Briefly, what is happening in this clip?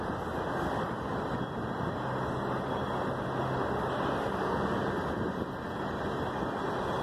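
Freight train of tank cars rolling past, a steady rumble of wheels on the rails.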